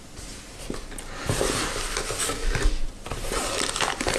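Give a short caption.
Thin plastic bag crinkling as hands rummage inside a soft lens pouch and pull out a lens hood wrapped in the plastic.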